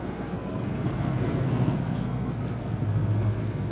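City street traffic: vehicle engines running in a steady, loud low rumble that starts suddenly and swells a little partway through.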